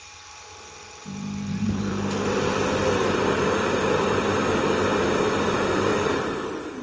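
ECOVACS DEEBOT X8 PRO OMNI all-in-one station's suction motor auto-emptying the robot's dustbin into the station's dust bag. It kicks in about one and a half seconds in, runs with a steady rushing whir, then winds down with a falling pitch near the end.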